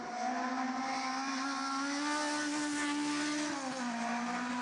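Saloon race car engine revving hard as it accelerates, its pitch climbing steadily. The pitch drops at a gear change about four seconds in, then pulls up again before the sound cuts off suddenly.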